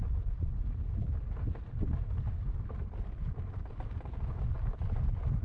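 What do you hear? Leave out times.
Wind buffeting the microphone in a steady low rumble while riding an electric unicycle down a dirt trail, with frequent short crackles and crunches from the tyre rolling over gravel and bumps.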